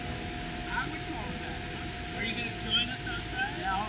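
Steady hum of brewery canning-line machinery, with a constant high tone running through it.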